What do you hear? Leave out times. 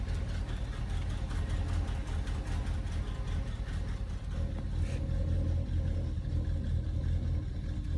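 Tour boat's engine running steadily under way: a continuous loud, low rumble.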